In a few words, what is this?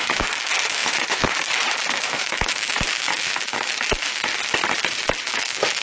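fireworks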